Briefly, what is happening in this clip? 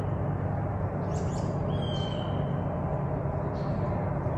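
Steady low drone of a distant engine.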